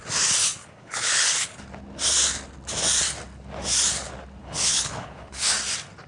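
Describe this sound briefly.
A stiff stick broom sweeping a bare packed-earth yard.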